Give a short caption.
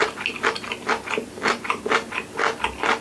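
Close-miked chewing of a mouthful of oyster rice soup (gulgukbap).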